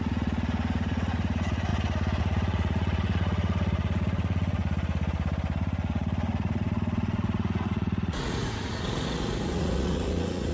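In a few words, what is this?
lawn mower engine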